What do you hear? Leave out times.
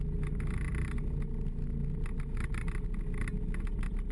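Snowmobile engine running at a steady cruise along a packed snow trail, with scattered light rattles and clicks over the steady drone.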